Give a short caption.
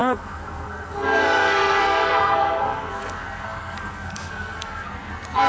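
Canadian National freight locomotive's chime horn sounding the grade-crossing signal: two long blasts, a short one and a final long one, over the low rumble of the approaching train.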